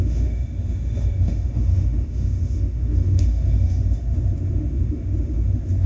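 Steady low background rumble and hum, with a few faint small clicks.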